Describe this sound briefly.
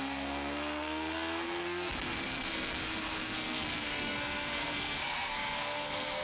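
Suzuki GSX-R1000 K3's inline-four engine at racing speed, heard from a camera on the bike: the engine note climbs and drops several times as it upshifts.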